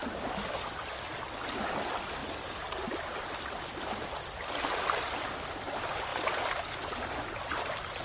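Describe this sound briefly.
Small sea waves lapping and splashing against rocks.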